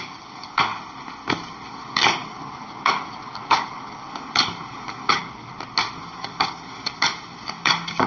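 Tarot cards being shuffled by hand: a sharp slap or click of the cards about every two-thirds of a second, in a steady rhythm.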